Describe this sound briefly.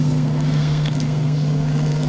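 Loud steady electrical mains hum, a buzz built on the odd harmonics of the 50 Hz supply, coming through the microphone and sound system.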